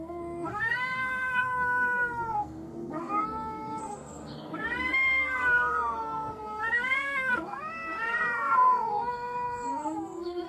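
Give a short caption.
Two tomcats yowling at each other in a standoff, a run of long wailing calls that rise and fall in pitch, one after another and at times overlapping. These are the threat yowls of rival males squaring off before a fight.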